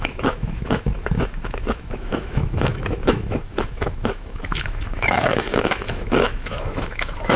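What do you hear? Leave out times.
Close-miked chewing of crispy-skinned pork belly: an irregular run of sharp crackles and crunches from the crackling skin.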